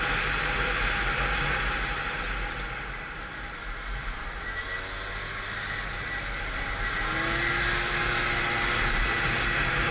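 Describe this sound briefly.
Peugeot Vivacity 50cc scooter engine running on the move, derestricted through its variator and rollers, with wind rushing past.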